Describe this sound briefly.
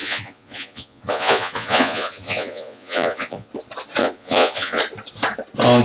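Plastic wrapping on trading-card packs and boxes crinkling and tearing as a box is torn open and its packs handled: an irregular run of crackles with a few sharper rips.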